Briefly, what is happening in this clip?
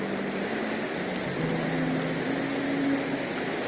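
Steady outdoor hiss of ambient seafront noise.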